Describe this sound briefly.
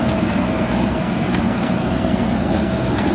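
JCB backhoe loader's diesel engine running steadily under load as the backhoe arm swings a bucket of earth, with a few faint clicks.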